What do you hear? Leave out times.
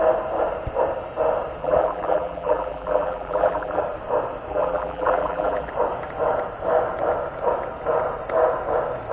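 HO scale model train running along the layout track.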